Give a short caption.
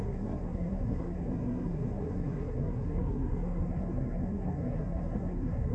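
A ship's engine running steadily, a loud constant low drone that holds the same pitch.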